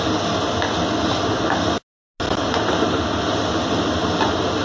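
Sliced mushrooms frying in a non-stick pan with a steady sizzle, a wooden spatula stirring and scraping through them a few times. The sound drops out for a moment about one and a half seconds in.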